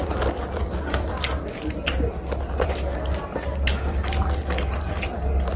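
Close-up chewing of rice and fish curry eaten by hand, with many short wet mouth clicks scattered throughout. A steady low hum runs underneath.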